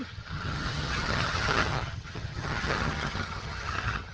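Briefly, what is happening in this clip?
Wind rushing over the microphone of a camera worn while skiing downhill, with Fischer skis hissing and scraping over the snow.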